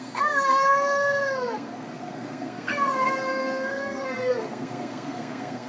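A cat giving two long, drawn-out meows, each about a second and a half, holding a steady pitch and dropping at the end.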